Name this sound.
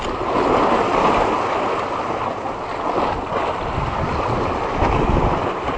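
wind and waves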